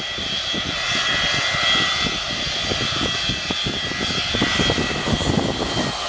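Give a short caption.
Boeing 727-200's three Pratt & Whitney JT8D low-bypass turbofans running as it taxis.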